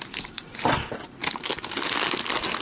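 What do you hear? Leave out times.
Silver foil-wrapped trading card packs crinkling as hands slide them out of their box and sort them, a run of irregular rustles and crackles.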